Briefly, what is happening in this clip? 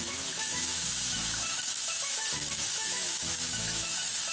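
Boiled soba noodles sizzling steadily as they fry on a hot iron grill plate, moved and spread with chopsticks.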